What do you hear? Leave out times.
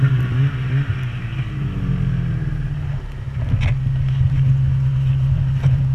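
Polaris PRO RMK 800 snowmobile's two-stroke engine running at steady high revs.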